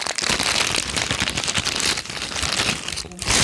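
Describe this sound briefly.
Plastic poly mailer bag crinkling and rustling close to the microphone as it is handled and opened.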